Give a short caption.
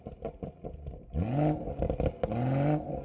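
Stage 2 BMW M140i's turbocharged B58 straight-six, fitted with a downpipe and sports cat, revved repeatedly at a standstill.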